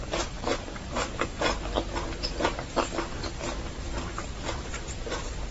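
Close-miked chewing of a mouthful of okra and ogbono soup, heard as a string of soft, irregular wet smacks and clicks, a few a second.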